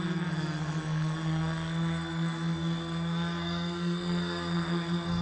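Custom-built quadcopter's motors and propellers buzzing close to the camera, with a thin high whine above the drone. The pitch steps down slightly about half a second in, and the level pulses rapidly throughout.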